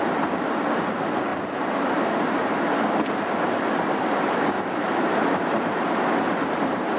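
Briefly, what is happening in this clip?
Steady road and wind noise from inside a vehicle's cabin cruising on the interstate at highway speed: an even, unbroken rush of tyres and air with the engine under it.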